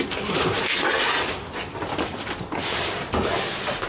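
A long cardboard box being grabbed off the floor and handled, rustling and scraping, loudest about a second in, with a sharp knock a little after three seconds.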